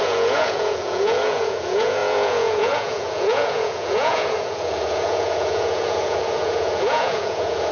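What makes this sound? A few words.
race car engine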